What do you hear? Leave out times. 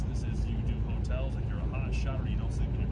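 A man talking inside a moving semi-truck's cab, over the steady low drone of the truck's engine and road noise at highway speed.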